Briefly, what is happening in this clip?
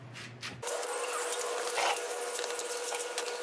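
A few handling clicks and knocks.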